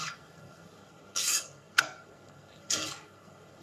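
Slotted stainless steel spatula stirring thick kidney-bean gravy in a non-stick pan: four short scrapes through the beans, with a sharper click about two seconds in.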